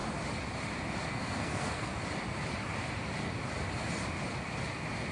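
Tōkaidō Shinkansen N700-series bullet train passing below at speed: a loud, steady rush of air and wheel-on-rail noise that begins to fade near the end as the train goes by.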